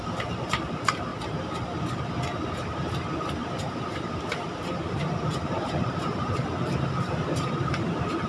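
Light, irregular taps and clicks, a few a second, typical of shoes on concrete while stepping and jogging in place. Behind them are a steady low rumble and a faint steady high tone.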